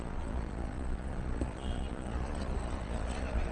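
Steady rumble of city road traffic, with faint voices of passers-by mixed in.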